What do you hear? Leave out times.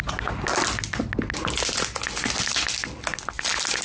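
Plastic wrapper of a mini chocolate bar crinkling and tearing as it is opened: a dense run of crackles.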